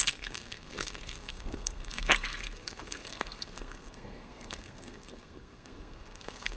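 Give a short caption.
Close-miked crunchy chewing of food, irregular and crackly.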